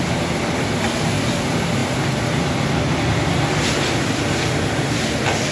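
Industrial silicone washing machine running steadily, its motor-driven tank churning material in water, with water from a hose; a couple of faint knocks about three and a half and five seconds in.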